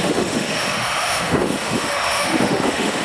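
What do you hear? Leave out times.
Radio-controlled model helicopter in flight, its rotor and motor whine rising and falling in pitch as it manoeuvres and passes back and forth.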